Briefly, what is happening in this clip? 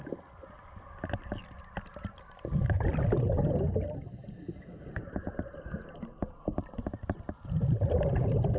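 Underwater sound as heard in a GoPro housing.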